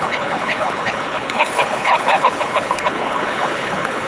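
Greylag geese honking: a quick run of short calls starting about one and a half seconds in, loudest around two seconds, over a steady background hiss.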